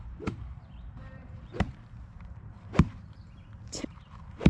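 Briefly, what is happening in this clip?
Golf iron swung hard into turf, taking divots.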